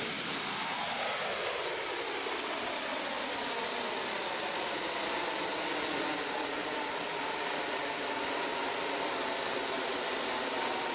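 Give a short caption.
RC Harrier model's small jet turbine spooling up.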